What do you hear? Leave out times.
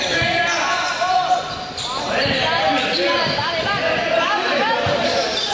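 Basketball game in an indoor sports hall: a basketball bouncing on the court amid the continual voices of players and spectators, echoing in the large hall.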